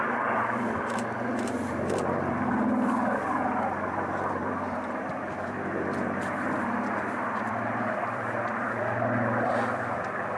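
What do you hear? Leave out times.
Supermarine Spitfire's V12 piston engine running at display power, its drone swelling and fading several times as the fighter banks and turns.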